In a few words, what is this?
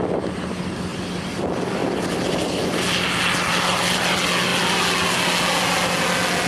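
propeller airplane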